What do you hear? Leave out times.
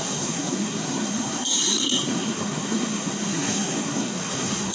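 Cockatiel giving soft, high-pitched chirps.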